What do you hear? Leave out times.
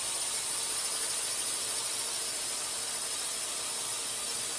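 A steady high-pitched mechanical whine over an even hiss, unchanging in level and pitch.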